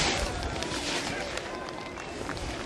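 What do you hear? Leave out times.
Snowboard sliding and scraping across packed snow as the rider comes out of the pipe.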